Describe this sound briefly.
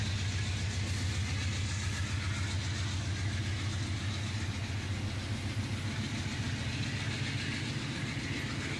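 Amtrak Amfleet passenger coaches of a moving train rolling past, their wheels running on the rails.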